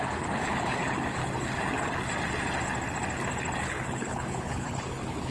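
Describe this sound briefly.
Fast-flowing floodwater rushing and swirling into a whirlpool at the bank, a steady rushing noise with a low hum underneath.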